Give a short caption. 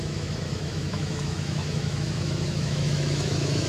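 A motor vehicle engine running steadily.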